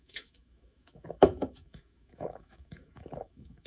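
Trading cards being handled: a few soft, short rustles and taps of card stock, the strongest about one and a half seconds in.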